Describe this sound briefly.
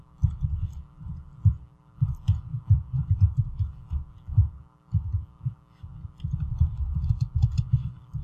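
Computer keyboard typing.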